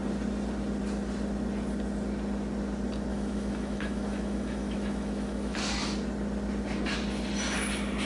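A steady low background hum, with two short breathy bursts of noise about five and seven seconds in.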